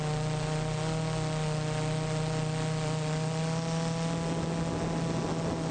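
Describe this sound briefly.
Y6 hexacopter drone's motors and propellers humming steadily in flight, heard from the camera on board, the pitch drifting slightly up and down.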